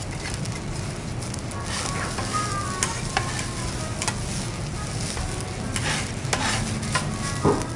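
Garlic fried rice sizzling on a hot steel teppanyaki griddle while two metal spatulas chop, scoop and pile it, with frequent sharp clicks and short squeaky scrapes of metal on the steel plate.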